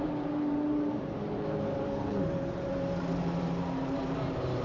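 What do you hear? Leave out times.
Several go-kart engines droning on the circuit, overlapping at different pitches that rise and fall as the karts speed up and slow down.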